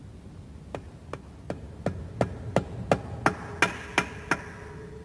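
A hammer tapping a seal-installer drift about eleven times, roughly three blows a second and growing louder, driving a new oil seal into the oil pump housing on the crankshaft nose of a Rover K-Series engine.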